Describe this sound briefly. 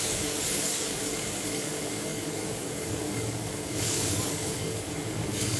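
Dosa batter sizzling with a steady hiss on a hot nonstick tawa as a steel spoon spreads it round.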